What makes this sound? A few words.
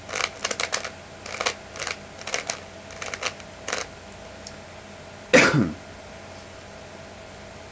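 Rubik's cube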